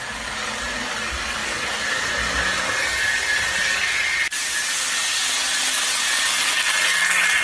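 Electric model train running along the track: a steady whir with a thin high whine, growing louder over several seconds and stopping abruptly near the end.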